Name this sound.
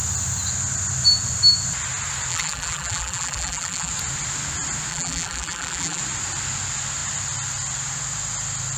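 insects and traffic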